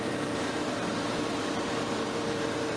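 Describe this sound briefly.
Biesse Rover 15 CNC woodworking machining center running: a steady hum with a loud hiss.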